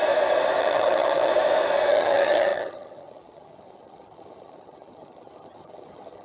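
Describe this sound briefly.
Handheld embossing heat gun running with a steady fan hum as it heats embossing powder to soften it.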